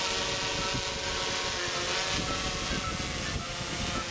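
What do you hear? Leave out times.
Hexacopter drone built on a DJI F550 Flame Wheel–style frame, its six motors and propellers running with a steady buzz as it flies low and close. The propeller downwash buffets the microphone with gusty rumbling.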